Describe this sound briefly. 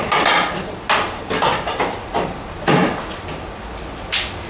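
Irregular knocks and clicks of a wooden toe-kick panel being pressed against a cabinet base as its clips are lined up.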